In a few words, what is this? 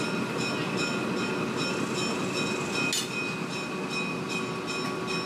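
diesel locomotive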